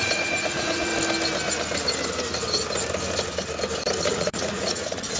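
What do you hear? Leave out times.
M1 Abrams tank driving past: the high, steady whine of its gas turbine engine over the rhythmic clatter of its steel tracks.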